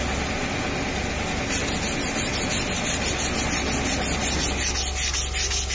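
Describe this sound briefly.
Hand sanding a yellow balau hardwood decking board with a small piece of sandpaper, working along a crack being repaired.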